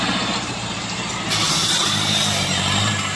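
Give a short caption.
Tractor diesel engine of a tractor-mounted front-end loader running and revving as the loader works.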